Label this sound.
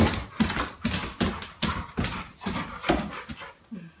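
dog claws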